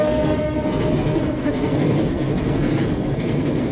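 A train rolling past: a steady rumble with a held tone over it that fades out about one and a half seconds in.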